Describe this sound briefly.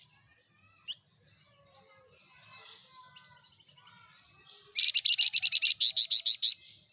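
A caged flamboyan songbird singing.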